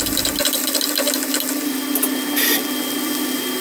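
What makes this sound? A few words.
frying onions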